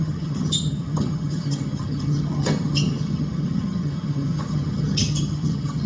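Tennis rally: sharp racket-on-ball strikes roughly two seconds apart, three loud ones with the last the loudest, and fainter ball bounces between them, over a steady low hum.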